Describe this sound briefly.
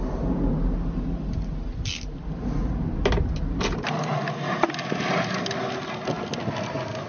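Wiring harness and plastic connectors being handled at a truck's door pillar: rustling with a string of sharp clicks and light rattles.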